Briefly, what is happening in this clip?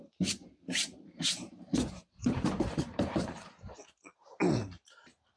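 A person moving things about in a workshop: a run of irregular rustles, scrapes and knocks of uneven length.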